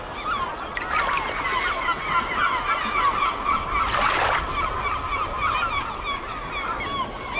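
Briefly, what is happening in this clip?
A flock of seagulls calling and squawking continuously, many short overlapping cries, with three brief whooshing rushes of noise.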